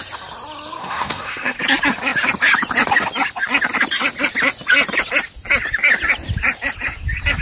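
Ducks quacking, a run of many short, quick calls.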